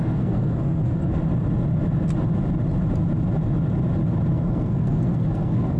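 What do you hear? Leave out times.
Steady low roar inside the cabin of a Boeing 777 airliner in flight after takeoff: its twin jet engines and the rush of air past the fuselage.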